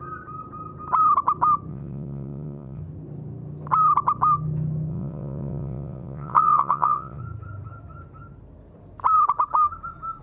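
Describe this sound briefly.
Zebra dove (perkutut) cooing.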